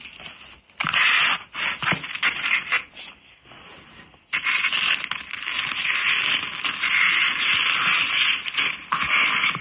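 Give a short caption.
Hands handling paper: a kraft envelope and a sheet of pink wrapping paper rustling and crinkling in short irregular bursts, with a few brief quiet gaps.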